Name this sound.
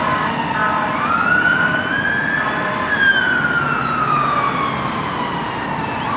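siren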